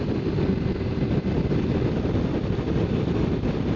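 Kawasaki Ninja 400 motorcycle riding at road speed: its parallel-twin engine running steadily under wind rush on the microphone.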